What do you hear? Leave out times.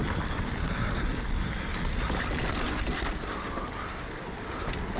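Mountain bike riding over a dirt trail: a steady low rumble of tyres on the ground.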